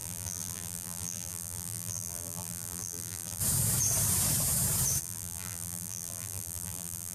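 A small creature's short, high chirp repeating evenly about once a second over a low outdoor rumble.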